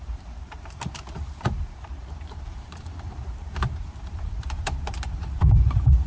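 Light plastic clicks and taps as a magnetic phone holder is handled and fitted into the cassette-player slot of a Toyota Prius dashboard, with a few dull knocks about five and a half seconds in as it is pressed home.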